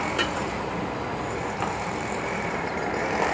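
Road traffic going by: a steady rushing noise that swells slightly toward the end, with a few light clicks near the start and about one and a half seconds in.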